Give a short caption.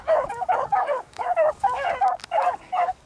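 A pack of beagles baying in full cry while running a rabbit, many hound voices overlapping.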